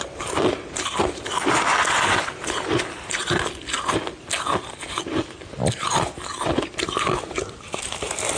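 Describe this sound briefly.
Shaved ice being crunched and chewed in the mouth, close-miked: a rapid, uneven run of sharp, crackly crunches as each spoonful is bitten down.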